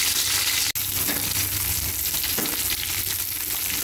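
Whole tilapia frying in hot oil in an aluminium wok: a steady sizzle, with a momentary break about a second in.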